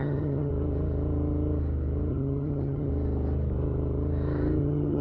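Royal Enfield Interceptor 650's parallel-twin engine running at a steady, easy throttle as the bike rides along a gravel track. It gets slightly louder near the end.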